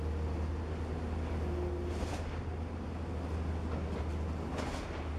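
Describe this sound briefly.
Long-reach demolition excavator working: its diesel engine runs with a steady low hum while the grab breaks up masonry in a continuous rumble. Several sharp crashes of falling debris stand out.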